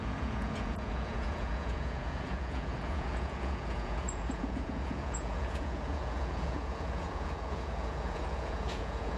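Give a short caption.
Several CSX diesel-electric locomotives running light, with no cars, rolling slowly past close by: a steady low engine rumble with wheel and rail noise. Just before it.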